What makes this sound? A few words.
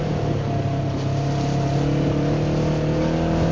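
UTV engine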